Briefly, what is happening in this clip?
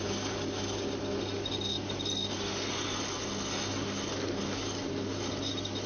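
Bench drill press running and boring holes with a twist bit into a wooden board, in two long runs with a steady motor hum under the cutting noise. Between the runs, short metallic clicks and rattles as the bit is handled.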